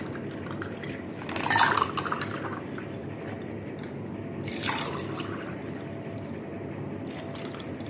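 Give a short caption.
Shikanji (lemon drink) being poured and splashing into glass tumblers in a few short bursts.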